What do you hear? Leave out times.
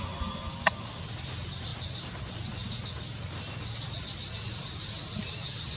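Steady insect chirring in grassland.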